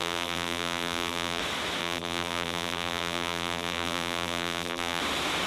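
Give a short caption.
Waterfall cascading over rock.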